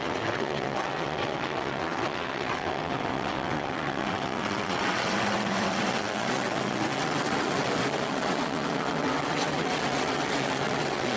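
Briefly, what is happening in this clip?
Several dirt-track race cars' engines running hard around the track, a loud, steady, overlapping drone of engine tones that rises and falls only slightly.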